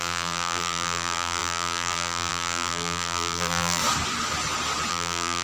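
Steady hiss of an electric fan running, with a faint thin hum, and a brief slight swell in the noise about three and a half seconds in.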